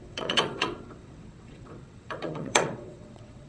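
Oneway Stronghold scroll chuck being tightened with its T-handle chuck key onto a 3D-printed plastic collet: two bursts of metal clicks and knocks, the loudest about two and a half seconds in.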